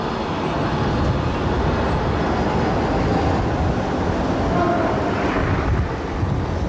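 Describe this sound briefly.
Hong Kong double-deck electric tram running along street track, heard from its top deck: a steady rumble of wheels on the rails and running gear.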